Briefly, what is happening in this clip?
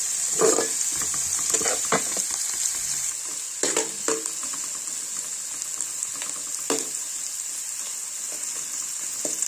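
Food sizzling in a pan while a utensil stirs it, knocking and clinking against the pan.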